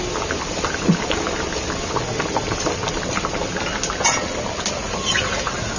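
Thin chicken curry with potatoes bubbling at a boil in a steel kadai over a wood fire, with many small pops. A low knock comes about half a second in and a few sharp clicks later on.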